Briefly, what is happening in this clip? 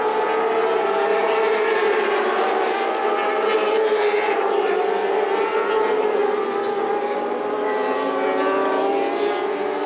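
Several Moto2 racing motorcycles running close together at high revs, their engine notes overlapping and rising and falling in pitch as the riders change gear.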